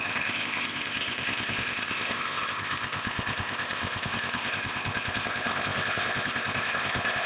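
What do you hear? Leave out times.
Single-cylinder diesel engine of a two-wheel hand tractor running steadily as the tractor works through a flooded rice paddy, its firing beats evenly spaced.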